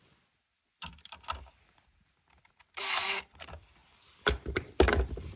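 Clicks and knocks of hands handling the opened plastic tower-fan housing, with a brief whir of about half a second about three seconds in. Heavier thumps follow near the end and are the loudest part.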